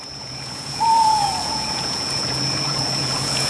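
Night-time ambience fading in: a steady thin high insect trill over a faint hiss, with a single short falling owl call about half a second in.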